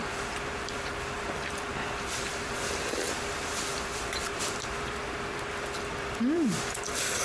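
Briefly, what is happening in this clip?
Eating at a table: a few light clicks of a metal spoon and chopsticks against stainless and ceramic bowls.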